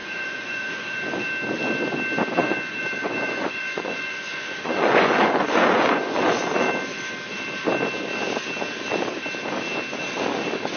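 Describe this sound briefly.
Canadian National mixed freight train's cars rolling past, their wheels clattering on the rails, with a steady high tone above the noise.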